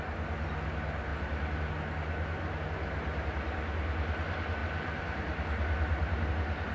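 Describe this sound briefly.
Diesel locomotive engine running with a low, steady throb as the train approaches, growing gradually louder.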